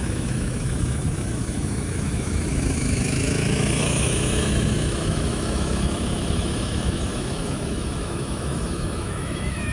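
A vehicle passing, its sound swelling and fading around the middle over a steady low rumble; near the end a cat gives one drawn-out meow lasting about a second.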